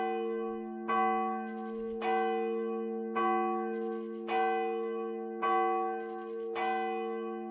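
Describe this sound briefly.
The large church bell of St. Joseph and St. Adalbert, a bronze bell of about 559 kg cast by the Fischer brothers of Trnava and tuned roughly to F-sharp, swinging and ringing on its own.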